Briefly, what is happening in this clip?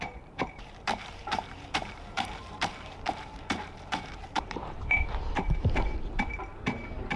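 A steel pestle pounding peanuts in a stainless-steel mortar.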